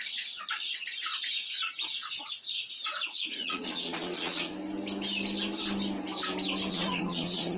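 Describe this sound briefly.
A flock of young chickens cheeping and chirping almost without pause as they settle on a roost, with a few lower clucking calls and occasional wing flaps.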